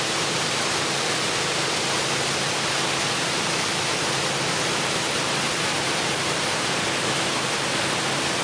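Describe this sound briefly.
Steady rush of water over a waterfall's rock cascades, an even hiss that does not change.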